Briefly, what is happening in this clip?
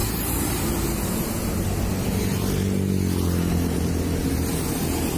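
Heavy diesel trucks passing on a busy road, with tyre and traffic noise.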